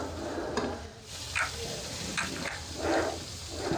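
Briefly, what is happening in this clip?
Small magnetic balls clicking and rattling as hands snap slabs of them together and pull them apart, with stretches of dense clattering.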